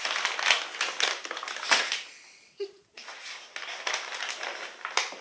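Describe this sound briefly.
A paper takeaway bag crumpling and rustling in irregular bouts as a cat wrestles with it, bites at it and pushes inside it, with brief pauses between the flurries.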